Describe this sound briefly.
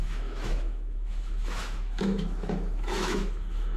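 Tiling work sounds: irregular clicks, taps and scrapes of a tile, levelling clips and a steel trowel, with the trowel scooping and scraping tile adhesive in a bucket and spreading it across the back of a tile in the later part. A steady low hum runs underneath.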